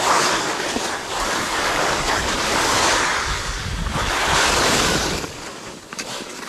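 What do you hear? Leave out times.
Skis scraping and chattering over icy, hard-packed snow through a series of turns, mixed with wind rushing over the microphone.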